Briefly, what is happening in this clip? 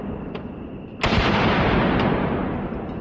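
A Street Sweeper 12-gauge revolving-drum shotgun fires a string of about a dozen shots.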